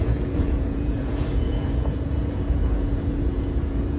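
Q subway train running, heard from inside the car: a steady low rumble with a constant hum over it.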